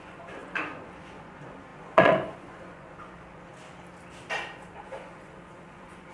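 A large kitchen knife chopping minced chicken and goat fat on a cutting board by hand: four separate knocks of the blade about two seconds apart, the loudest about two seconds in.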